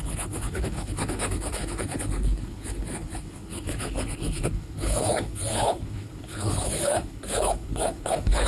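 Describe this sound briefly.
Blue coloured pencil scratching on sketchbook paper in quick repeated hatching strokes, faint and uneven.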